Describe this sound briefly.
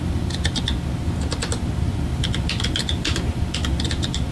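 Computer keyboard being typed on, faint, in short runs of keystrokes with pauses between them, as a command is entered at a Linux console.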